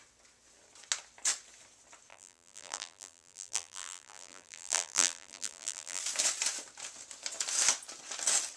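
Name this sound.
package wrapping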